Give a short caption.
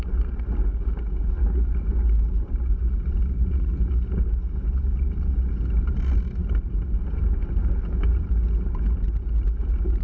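Mountain bike rolling down a gravel track, heard through a handlebar-mounted action camera: a loud, steady low rumble of wind and frame vibration, with scattered small clicks and rattles from the tyres on gravel.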